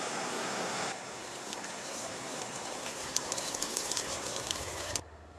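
Steady rushing of a shallow rocky stream, a little quieter after about a second, with a few faint clicks later on; it cuts off shortly before the end.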